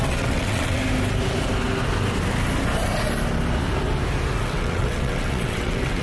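Road traffic on a city street: a steady rumble of car engines and tyres from passing vehicles, with a brief knock near the end.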